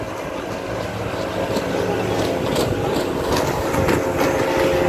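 Motorboat engine running steadily as the boat travels over choppy river water, with scattered short knocks.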